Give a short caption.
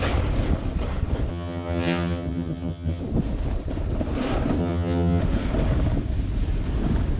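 Wind buffeting the microphone of a camera worn by a moving skier, a loud, constant low rumble, with skis hissing and scraping over packed snow, strongest on a few turns.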